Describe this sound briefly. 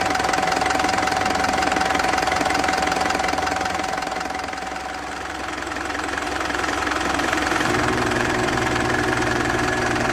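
Mitsubishi Canter's 4M42T four-cylinder turbodiesel idling with a steady diesel clatter, its loudness rising and falling slowly.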